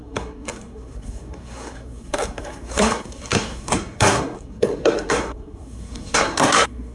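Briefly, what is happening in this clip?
Many separate knocks, taps and clunks of plastic bottles, jugs and containers being handled and set down on a metal-mesh rolling cart.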